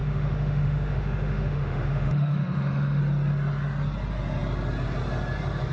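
Chevrolet Silverado 2500HD's Duramax turbo-diesel V8 running at idle, a steady low drone. The sound changes abruptly a little over two seconds in.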